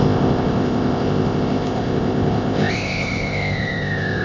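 Steady hum of a JR West 223 series electric train standing at a station platform. About three seconds in, a high whining tone starts and slides slowly downward.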